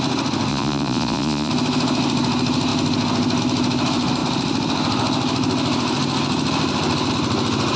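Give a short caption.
Small diesel engine of a one-bag concrete mixer running steadily at an even speed.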